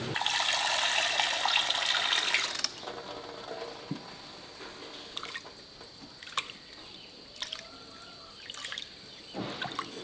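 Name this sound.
water tap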